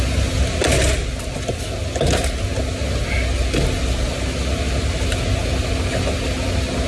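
Plastic retaining clips of a 2022 Honda Pilot's door trim panel popping loose as the panel is pulled off the door: two sharp snaps about a second and a half apart, then a fainter one about three and a half seconds in. A steady low hum runs underneath.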